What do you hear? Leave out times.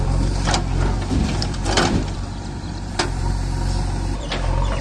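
JCB 3DX backhoe loader's diesel engine running steadily under load while the backhoe digs and dumps soil. Several sharp knocks come from the digging.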